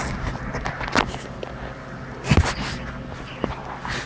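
Soft rustling, then two sharp knocks about a second and a half apart: handling noise from a handheld camera moving close against a dog's curly fur.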